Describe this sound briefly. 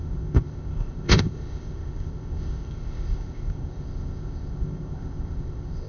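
A Kia Cerato's engine idling steadily, heard from inside the cabin, with a few sharp clicks.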